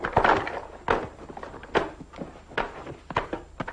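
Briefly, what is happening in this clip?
A room being searched: irregular knocks, thuds and clatters of wooden drawers and objects being pulled out, moved and dropped, with rustling of papers and clothing.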